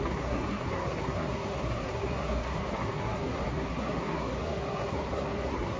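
Steady background room noise, a low hum and hiss with no distinct events.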